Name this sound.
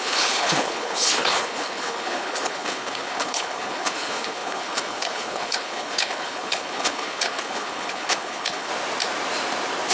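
camera dial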